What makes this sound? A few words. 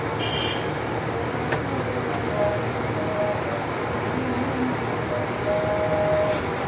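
background noise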